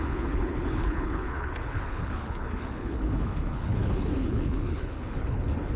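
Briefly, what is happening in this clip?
Wind buffeting the microphone of a camera on a moving bike, a steady low rumble.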